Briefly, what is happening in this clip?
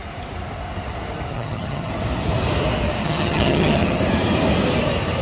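An electric commuter train running into the station on the near track.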